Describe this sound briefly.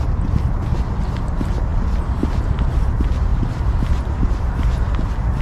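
Running footsteps on a paved path in a steady rhythm of footfalls, over a steady low rumble of wind on the microphone.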